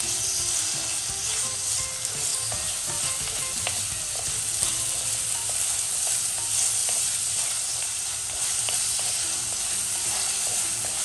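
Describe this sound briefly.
Tomato, shallots, green chilli, ginger and garlic sizzling steadily in hot coconut oil in a pan while being stirred, with the spatula clicking and scraping against the pan now and then.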